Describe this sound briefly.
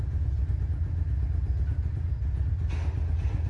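The 250cc engine of a YCR 250 sport motorcycle idling steadily, a loud, even low-pitched idle.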